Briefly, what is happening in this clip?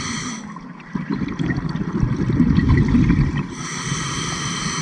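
Scuba diver breathing through a regulator underwater, about seven breaths.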